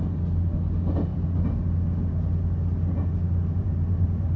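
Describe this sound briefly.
Inside the carriage of a moving electric passenger train: a steady low rumble from the running gear.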